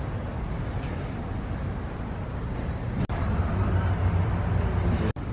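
Outdoor street ambience: a steady low rumble of traffic, a little louder in the second half, with a brief dropout about three seconds in.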